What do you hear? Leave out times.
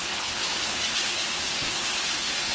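Ground-level fountain jets spraying up from a paved plaza and splashing back onto the stone.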